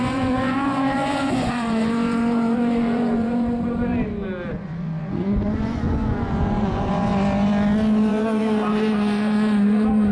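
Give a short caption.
Race car engine running hard at high revs on a dirt track.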